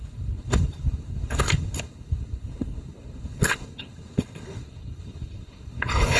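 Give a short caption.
Kitchen knife cutting a red bell pepper on a wooden cutting board.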